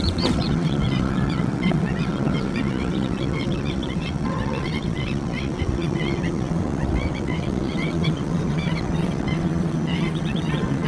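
Many birds calling at once, a dense scatter of short chirps, over a steady low hum.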